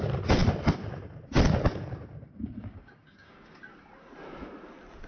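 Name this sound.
shotgun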